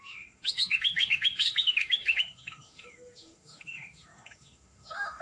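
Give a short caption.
A stripe-throated bulbul singing.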